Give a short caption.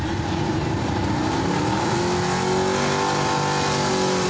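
Square-body Chevrolet pickup's small-block V8 running at high revs under full load while pulling a weight-transfer sled.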